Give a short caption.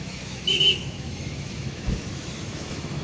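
Road traffic going past.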